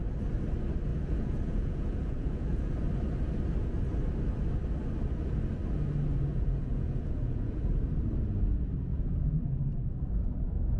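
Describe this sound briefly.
Toyota 86's flat-four engine driven hard on track.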